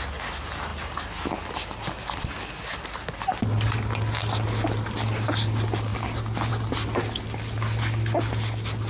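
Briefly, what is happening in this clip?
Newborn Labrador puppies nursing: small sucking and shuffling clicks with occasional faint squeaks.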